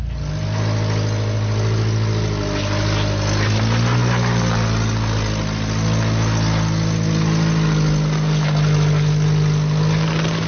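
Off-road vehicle engine running at low revs on a rock trail, with a steady hum whose pitch rises briefly about three and a half seconds in, then settles.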